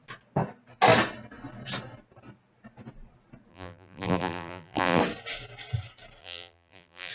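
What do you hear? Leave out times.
Hands handling a trading-card box, its wrapping and the cards.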